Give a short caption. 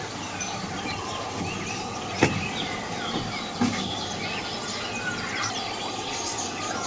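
Rainforest ambience: many birds chirping and calling at once over a steady insect hum.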